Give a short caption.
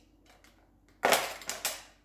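Thin plastic drink bottle being cut through with scissors.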